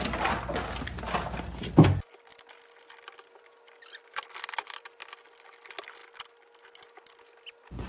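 Hands pressing and smoothing a sound-deadening sheet onto a car door's inner panel: light rustling, patting and small clicks. There is a sharper knock a little under two seconds in, and the handling is fainter after that.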